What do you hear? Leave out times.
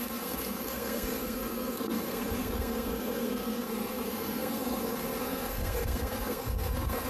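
A large honey bee swarm buzzing steadily: a dense, even hum of thousands of bees clustered on a branch and a hive box.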